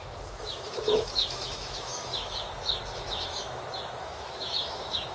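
Small birds chirping in quick, repeated high notes, with a light knock about half a second in as metal hub parts are handled.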